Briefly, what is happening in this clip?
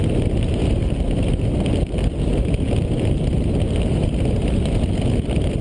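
Steady wind rush buffeting the camera microphone as a paraglider glides down.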